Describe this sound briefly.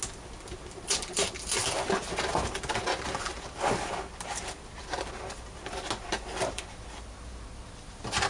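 Clear plastic bags of kit parts crinkling and rustling as they are handled, with small clicks and taps against a cardboard box.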